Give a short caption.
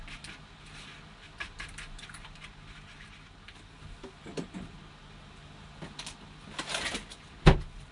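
Household handling sounds inside a small camper.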